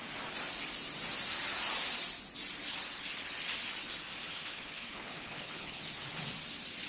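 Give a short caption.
Pressure washer spraying water onto a rug.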